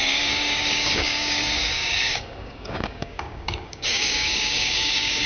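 Cordless drill-driver backing out the screws of an electric scooter's cover plate: two runs of about two seconds each, the motor whining up to a steady pitch and holding it. A few small clicks come in the pause between the runs.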